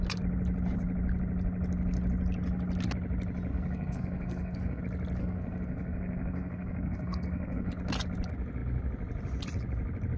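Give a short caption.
Low steady rumble of a small boat out on open water, with scattered light clicks and knocks as a fishing hand line is hauled and handled.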